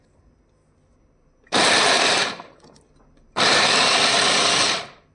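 Inalsa Bullet 400-watt electric mini chopper pulsed twice as it chops carrot pieces: its motor runs for about a second from near two seconds in, then again for about a second and a half, each run trailing off as it stops.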